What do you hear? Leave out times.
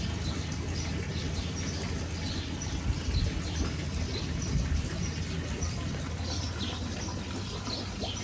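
Water trickling and splashing steadily into a koi pond from inlet pipes, over a steady low hum.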